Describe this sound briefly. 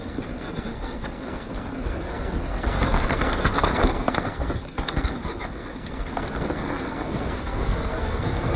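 A Canyon Spectral full-suspension mountain bike ridden fast down a dirt trail: tyres rolling over the ground, with the chain and frame rattling and knocking over the bumps. Wind rumbles over the action-camera microphone, and the loudness rises and falls with speed.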